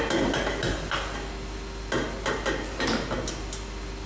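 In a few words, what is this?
monstrance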